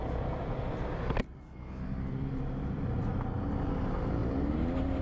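Motorcycle engine running under way, with wind noise on the microphone. About one and a half seconds in there is a sharp click and the engine note drops away briefly, then it comes back and rises in pitch toward the end as the bike accelerates.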